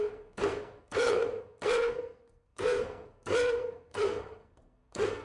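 Countertop blender pulsed in quick bursts, about ten in a row at roughly one and a half a second, each a sharp motor whir that dies away at once. It is chopping a thick banana smoothie until no chunks are left.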